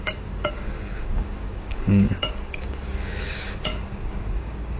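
A metal spoon clinking against a glass soup bowl as bone-soup broth is spooned out over rice: several separate sharp clinks, with a brief soft pour of liquid a little after three seconds in.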